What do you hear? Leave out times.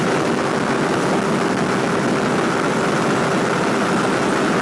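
Motorcycle engine running at a steady cruising speed, with a steady drone and the rush of wind over the rider-mounted camera's microphone.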